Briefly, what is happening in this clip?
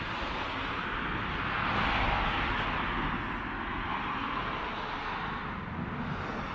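Road traffic, with cars passing one after another. Each passing car brings a swell of tyre and engine noise, about seven in all, over a steady low rumble.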